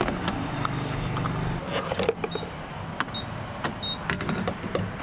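Fuelling at a gas pump: clicks and clunks of a car's fuel door and of the fuel nozzle being lifted off the pump, with three short high beeps from the pump in the middle. A low vehicle hum runs underneath, strongest at the start.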